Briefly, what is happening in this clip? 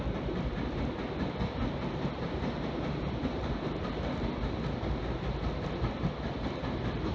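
Vintage R1/9 subway car running through a tunnel: a steady noise of steel wheels on the rails.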